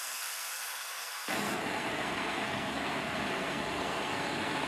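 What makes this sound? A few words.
air cooler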